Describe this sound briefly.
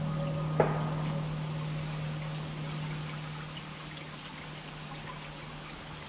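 Water trickling steadily in an outdoor pedestal fountain.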